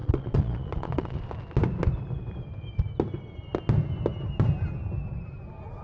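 Aerial firework shells bursting in a rapid, irregular run of sharp bangs, several a second, over a low rumble. A faint high tone slides slowly down in pitch underneath.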